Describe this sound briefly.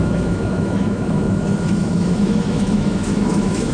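Hakodate city tram car 719 running along the line, a steady low hum of motors and wheels on rail with a faint, nearly steady high whine above it.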